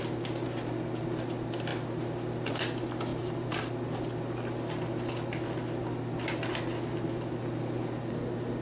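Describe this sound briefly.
Paper coffee filter rustling and crinkling in the hands, with many small irregular crackles, as it is separated from the stack and pressed into a drip coffee maker's filter basket. A steady low hum runs underneath.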